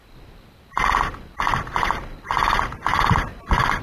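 Electric gel blaster firing six short full-auto bursts over about three seconds, each a rapid buzzing rattle, starting about a second in.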